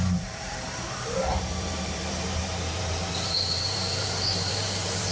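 CNC lathe running, its spindle turning a metal shaft with a steady low hum. About three seconds in, a high hiss with a thin whine starts and grows louder toward the end as the turning tool makes a finishing cut on the part.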